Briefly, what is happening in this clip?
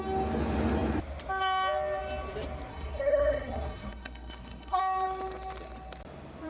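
Two-tone horns of British locomotives sounding again and again in short blasts, high note and low note alternating, clip after clip with abrupt cuts between them.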